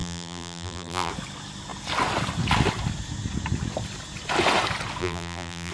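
Muddy water being bailed with plastic buckets: several separate splashes and sloshes as water is scooped and thrown out, one every second or so.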